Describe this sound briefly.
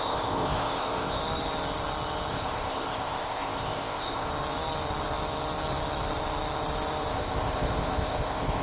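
Walkera Voyager 3 quadcopter's electric motors and propellers running in flight, picked up close by its onboard camera: a loud, steady whine of several tones whose pitch drifts slightly as the craft manoeuvres.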